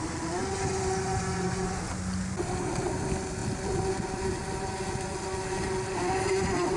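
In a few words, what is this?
RC boat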